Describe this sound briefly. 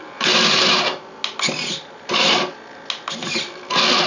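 Electric motor and three-speed gearbox of a Tamiya High Lift RC truck whirring in several short bursts of throttle on the bench, with small clicks between bursts.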